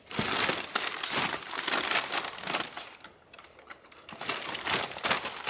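Plastic packaging bags crinkling and rustling as they are handled and pulled out of a cardboard box, in two spells with a short lull in the middle.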